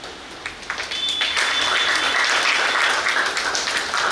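Audience applauding: a dense patter of clapping that builds about a second in and eases off near the end.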